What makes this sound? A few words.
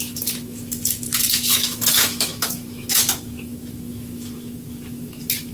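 foil wrapper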